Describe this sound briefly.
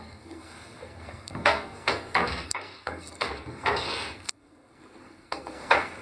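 Irregular knocks and clatter of a toy excavator banging against a bathtub.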